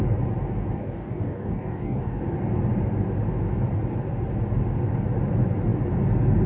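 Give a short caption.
In-cabin road and tyre noise of a VW ID.3 electric car driving.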